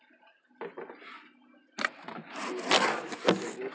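Cardboard packaging being handled and unfolded: rubbing and scraping with several sharp knocks. It is quiet at first and gets loud about halfway through.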